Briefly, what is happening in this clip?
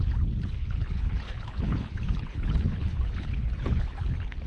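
Wind buffeting the microphone over water splashing and rushing along a moving kayak's hull on open sea.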